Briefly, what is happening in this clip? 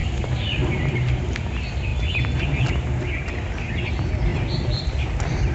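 Many small birds chirping and calling in short, repeated notes over a steady low rumble.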